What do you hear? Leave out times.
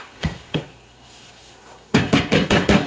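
Stick blender head tapped against the rim of a plastic pitcher of soap batter, with the blender switched off. A few single knocks come first.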